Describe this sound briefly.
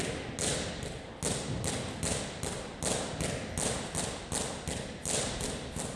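A medicine ball is thrown again and again against a wall target during wall-ball shots, each throw a sharp thud ringing out in a large gym hall.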